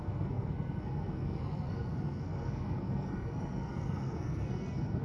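Jet airliner cabin noise in flight: a steady, even low rumble and rush of the jet engines and airflow, heard inside the cabin.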